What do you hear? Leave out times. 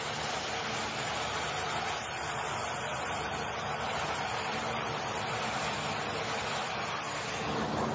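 Steady drone of running aircraft engines on an airfield, with people talking in the background.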